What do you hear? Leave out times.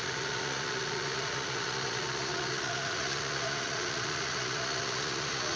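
Concrete pump truck's diesel engine running steadily, a constant low drone.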